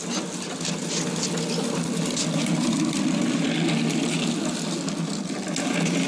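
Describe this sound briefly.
Hard plastic wheels of children's ride-on toy motorcycles rolling over rough asphalt.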